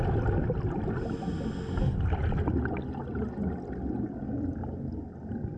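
Scuba diver breathing through a regulator underwater: a short inhalation hiss about one and a half seconds in, with long gurgling rushes of exhaled bubbles before and after it.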